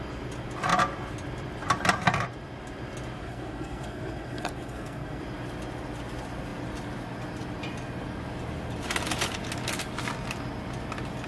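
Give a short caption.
Scattered clinks and knocks of metal utensils and a metal serving tray being handled, over a steady background hum.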